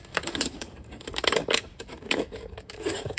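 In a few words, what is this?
handled objects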